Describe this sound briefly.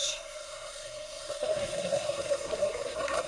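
A scuba diver breathing through a regulator underwater.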